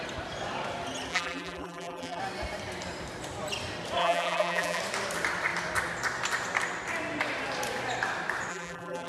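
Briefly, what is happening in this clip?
Foot-shuttlecock rally in a sports hall: sharp taps of the shuttlecock being kicked and brief high squeaks of shoes on the court floor, with players' voices.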